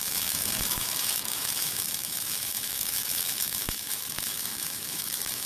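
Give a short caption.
Welding arc of an automatic rotary welding machine burning steadily: a continuous crackling sizzle.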